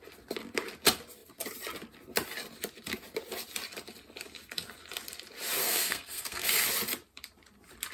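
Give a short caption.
Hands opening a cardboard box and pulling out its contents: irregular scraping, tearing and crinkling of cardboard and packaging.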